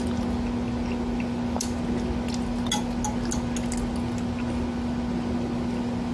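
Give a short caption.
Metal spoon stirring through thick, saucy baked beans in a ceramic bowl: soft squishing with a few sharp clicks of the spoon against the bowl.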